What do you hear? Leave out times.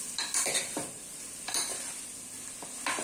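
Metal spatula and steel spoon tossing noodles and vegetables in an aluminium pot, with about six sharp clinks of metal on the pot over a soft steady sizzle.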